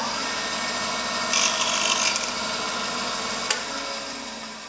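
Laguna 1412 bandsaw running, its blade cutting briefly through a small dowel on a crosscut sled about one and a half to two and a half seconds in. The saw is switched off with a click near the four-second mark and winds down, fading out.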